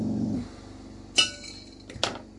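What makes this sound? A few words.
clink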